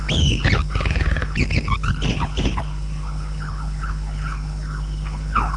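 Animal calls on the film's soundtrack: short chirping, squealing glides and a fast rattling call about half a second in, then a lull until near the end, when the calls start again. A steady low hum runs under them.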